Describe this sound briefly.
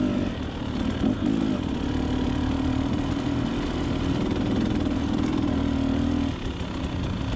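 Two-stroke Husqvarna dirt bike engine heard from on the bike while riding a trail, the throttle opened and shut again and again so the engine note rises and falls.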